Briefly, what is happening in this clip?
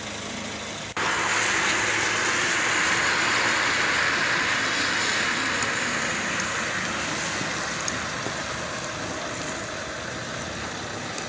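Cars on a wet, icy road: a steady hiss of tyres and traffic.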